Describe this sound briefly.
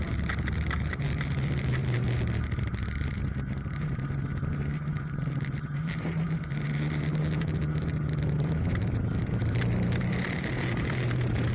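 Polaris snowmobile engine running under way, heard from the rider's seat.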